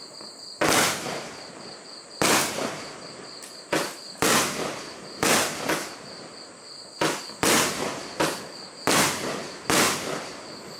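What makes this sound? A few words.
fireworks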